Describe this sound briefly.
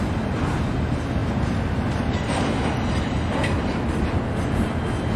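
Double-stack intermodal freight train's loaded well cars rolling past: steady running noise of steel wheels on rail.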